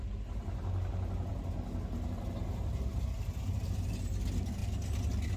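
Car engine running at low speed, heard from inside the cabin: a steady deep rumble.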